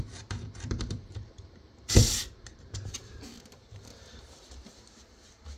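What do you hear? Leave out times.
Irregular clicks, taps and knocks from handling a white wire ironing-board hanger and its mounting hardware during fitting, with a few short louder noises among them.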